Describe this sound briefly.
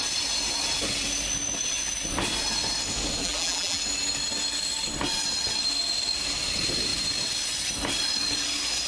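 TGV high-speed train rolling slowly past over the tracks and points, its wheels squealing in several high, steady tones. A low steady hum runs underneath, with occasional clacks from the wheels over rail joints.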